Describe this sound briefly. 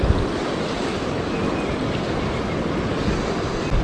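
High, muddy creek in flood rushing steadily.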